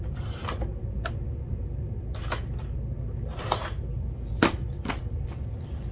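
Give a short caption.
A few faint, separate taps and clicks as art supplies, including a paintbrush, are handled on a tabletop, over a low steady hum.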